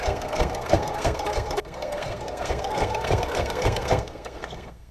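Domestic electric sewing machine running, stitching the binding down along the edge of a T-shirt quilt through several layers of fabric, with an even stitch rhythm. It stops about four seconds in.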